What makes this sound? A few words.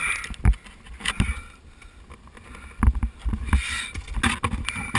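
ice axe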